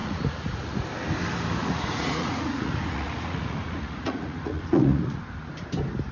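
Steady low hum of a vehicle engine or traffic in the background, with a few sharp knocks and clunks from work on the truck's metal rear body, the loudest about four and a half seconds in.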